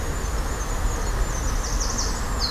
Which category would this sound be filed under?
Soundscapes > Nature